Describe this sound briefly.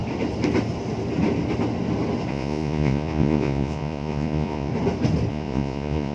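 Electric commuter train running, a steady rolling and rail noise heard from inside the car, with three short horn blasts.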